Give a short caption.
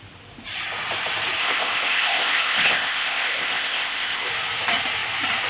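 Two metal spatulas clacking and scraping on a steel teppan griddle as pieces of pork offal are turned.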